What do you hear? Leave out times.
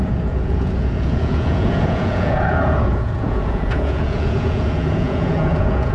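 Vehicle driving slowly, a steady low engine and road rumble.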